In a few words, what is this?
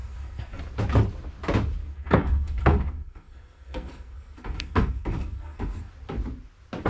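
knocking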